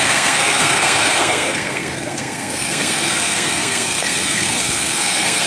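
Water jets of a large lake fountain rushing and splashing down, a steady hiss of falling water that drops quieter about one and a half seconds in and then picks up again.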